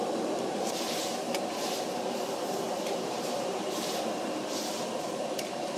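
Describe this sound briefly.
Wok cooking over a gas burner: a steady, loud burner noise under sauce bubbling in the wok.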